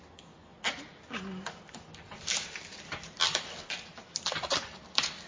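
Irregular clicks and light knocks of a metal trim piece being handled and pressed into place against a drawer microwave's frame, coming more thickly in the second half.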